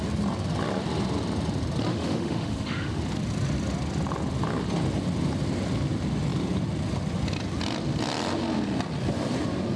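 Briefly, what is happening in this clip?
Parade vehicles give a steady low rumble, with short rising and falling siren whoops now and then.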